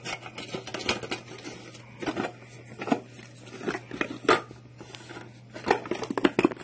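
Aluminium camping mess-kit pots and lid clinking and scraping against each other as they are nested and pressed together, a run of irregular small metal clatters.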